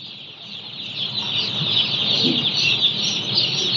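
A crowd of day-old broiler chicks peeping together: a dense, high chorus of overlapping cheeps that grows louder about a second in.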